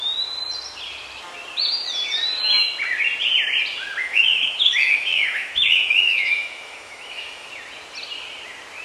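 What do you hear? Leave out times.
Wild birds calling in the background.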